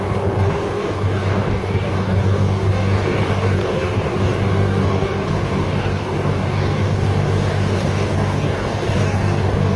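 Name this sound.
boat engine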